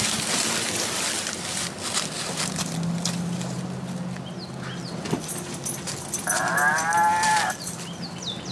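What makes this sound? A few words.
toy ball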